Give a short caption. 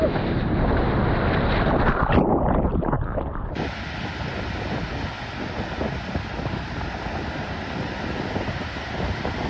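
Whitewater rushing and spraying close around a surfboard-mounted action camera as a surfer rides a wave, with wind on the microphone.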